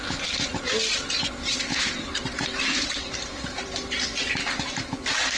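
Footsteps of several people scuffing and shuffling over a gritty concrete floor: irregular short scrapes with a few sharp clicks.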